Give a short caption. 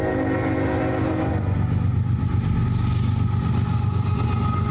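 Approaching freight train's diesel locomotives rumbling and growing louder.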